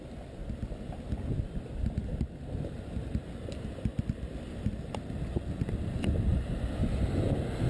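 Wind buffeting the microphone: a gusting low rumble that grows louder near the end, with a few faint ticks.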